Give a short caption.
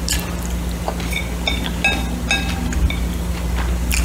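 Soft, close-up chewing and mouth sounds of someone eating, with scattered light clicks over a faint steady hum.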